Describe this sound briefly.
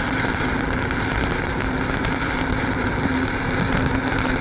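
Steady crackling hiss of a stick-welding arc burning on a 7018 electrode as a vertical-up fill pass is run on steel plate.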